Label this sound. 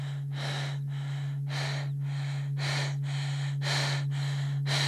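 breathing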